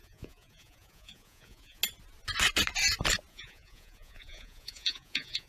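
Light metallic clicks and clinks from hand work on the engine: one click about one and a half seconds in, a quick cluster of clinks just after, and a few single clicks near the end.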